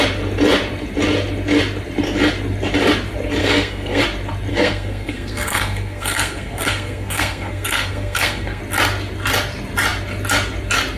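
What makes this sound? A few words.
chewing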